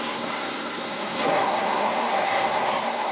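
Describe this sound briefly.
Compressed-air paint spray gun hissing steadily as a coat of blue paint is sprayed on a car body.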